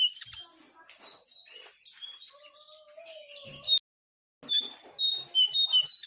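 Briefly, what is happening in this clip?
Jongkangan (cingcoang coklat) songbird singing.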